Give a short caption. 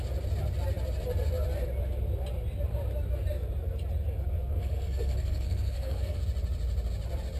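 A 1979 Volkswagen Golf GTI's four-cylinder engine idling as a steady low rumble, heard from inside the car's cabin, with people talking around it.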